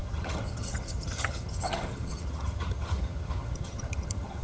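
Small metallic clicks, ticks and scraping as a steel tool works at a small brass lock cylinder.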